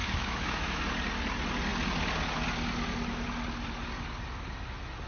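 A vehicle engine idling with a low, steady rumble.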